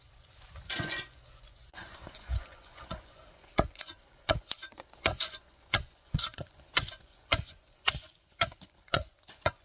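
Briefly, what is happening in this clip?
Wood being chopped with a blade.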